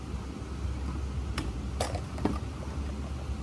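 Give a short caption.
Metal swing chains and the swing-set frame clinking and knocking as a person hangs and swings from the top bar: a handful of sharp clinks.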